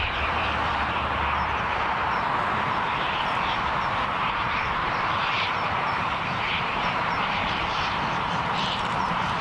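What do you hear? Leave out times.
Steam locomotive hauling a passenger train at speed.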